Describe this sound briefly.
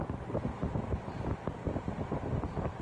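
Saijo Denki air conditioner outdoor unit running, its fan drawing a steady low rumble, with the fan's airflow buffeting the microphone.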